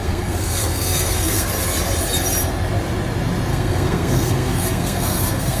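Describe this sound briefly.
Heavy machinery engine running steadily with a continuous low hum.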